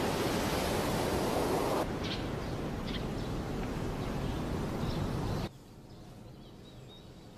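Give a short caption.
A few short thumps.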